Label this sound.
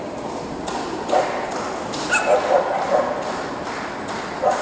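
dog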